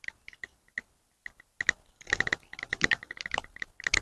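Mora Companion knife blade cutting into a dry wooden stick in a series of short, crisp strokes, sparse at first and coming quicker and closer together from about two seconds in.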